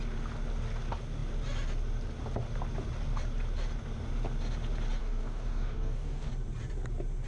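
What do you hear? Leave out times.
A 4x4 driving slowly along a rough, muddy lane: a steady engine drone, wind buffeting the microphone, and scattered knocks and clicks as the vehicle goes over stones and ruts.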